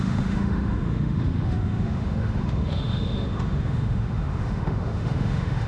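Royal Enfield Himalayan's single-cylinder engine idling steadily, with street traffic around it.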